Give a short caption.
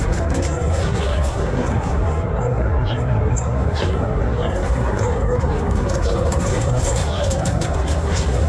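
Farmyard ambience: a steady low rumble, scattered small clicks, and a few faint bird chirps.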